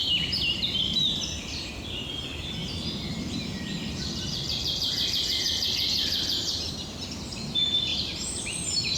Thuin, Belgique - Birds in the forest
Common Chaffinch solo, European Robin, Eurasian Blackcap, a solitary Sparrow.
Thuin, Belgium, June 2018